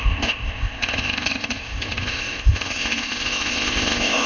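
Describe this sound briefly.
Vintage motocross bike's engine at race pace, its pitch climbing and dropping again and again as the rider opens the throttle, shifts and backs off, with wind buffeting the onboard microphone.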